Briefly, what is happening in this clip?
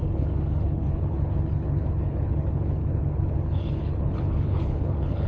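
Steady low mechanical drone with a couple of steady hum tones in it, like a large engine or machinery running, with a few light clicks scattered through.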